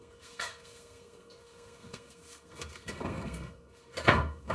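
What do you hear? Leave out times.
A few knocks and thumps.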